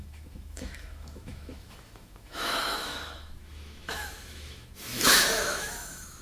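A woman laughing helplessly in short, breathy bursts, mostly breath rather than voice, stifling a fit of giggles. There are three bursts, the loudest a little past halfway.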